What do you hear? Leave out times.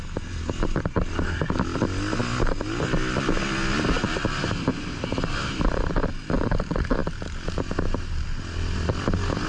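Onboard sound of a Honda 250 motocross bike's engine revving up and falling back again and again as it is ridden hard around a dirt track, with wind noise on the microphone.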